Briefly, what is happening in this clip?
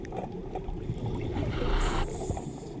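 Scuba regulator breathing heard underwater through a GoPro housing.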